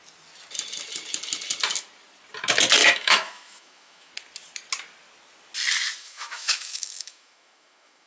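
Cloth rustling as the fabric and label are handled, then a sewing machine stitching a cloth label on in one short fast run about two and a half seconds in, the loudest sound. A few sharp clicks and more rustling of cloth follow.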